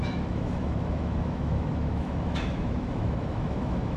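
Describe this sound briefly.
Tire changer at work mounting a new tire on a steel trailer wheel: a steady machine hum under scattered metal clicks and knocks.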